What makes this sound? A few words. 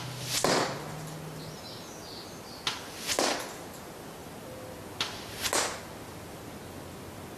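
arrow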